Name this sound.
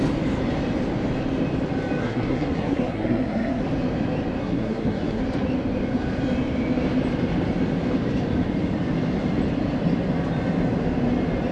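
freight train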